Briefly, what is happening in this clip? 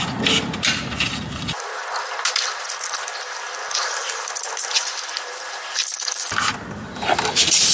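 Paper template rustling and crinkling in short, irregular bursts as hands press it over engine mount bolts.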